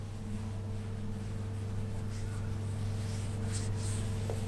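A low steady hum, with faint brief rustles of a hand stroking a cat's long fur in the second half.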